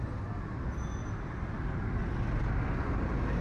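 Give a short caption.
Busy road traffic heard from among the vehicles.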